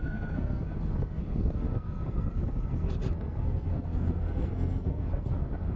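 Auto-rickshaw running along a road, heard from inside the passenger cabin: a steady low engine rumble with road and wind noise. A thin high whine comes and goes over it, and there is one short sharp rattle about halfway through.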